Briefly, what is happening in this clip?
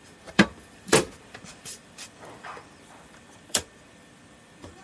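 Modular circuit breakers in DC and AC protection boxes being snapped on one after another: about six sharp clicks.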